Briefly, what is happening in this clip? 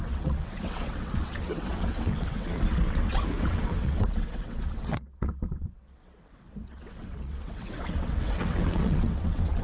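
Wind buffeting a GoPro's built-in microphone over the wash of sea waves and splashing from a kayak on the water.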